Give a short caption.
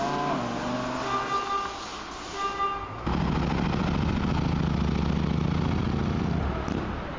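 Audi R8 V10 accelerating away, its engine note rising in pitch.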